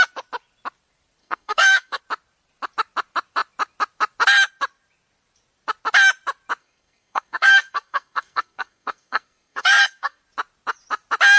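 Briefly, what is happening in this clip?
Red junglefowl hen cackling.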